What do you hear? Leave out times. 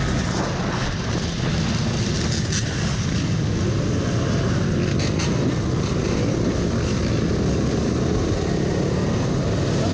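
Many dirt bike and ATV engines running and revving together in a large group ride, heard from one of the moving bikes.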